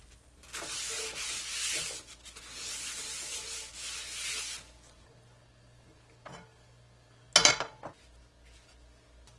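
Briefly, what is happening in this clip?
Rice-paper-wrapped ground pork patties frying in oil in a nonstick pan.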